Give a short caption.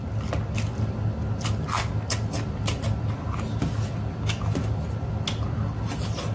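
Close-miked eating sounds of a person chewing and smacking their lips: a string of short, irregular wet clicks and smacks, over a low steady hum.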